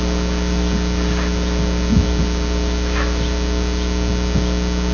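Steady electrical mains hum: a low drone with a ladder of higher overtones, unchanging throughout. A few faint brief sounds come through, the most noticeable about two seconds in.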